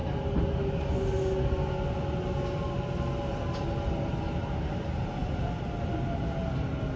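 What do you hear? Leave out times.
Hanshin 1000 series electric train heard from inside the car: steady rail running noise.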